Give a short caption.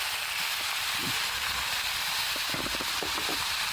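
Thick wagyu steak searing in a hot frying pan over a campfire, a loud, steady sizzle.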